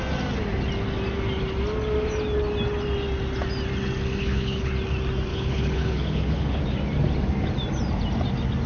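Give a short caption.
Radio-controlled model boat's electric motor whining at a steady pitch.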